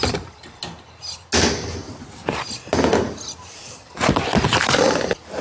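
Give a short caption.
Plastic storage-box quail feeders clattering as they are handled and set down on a wire-mesh cage top, their lids knocked to shake off sand. A few sudden knocks and rustles.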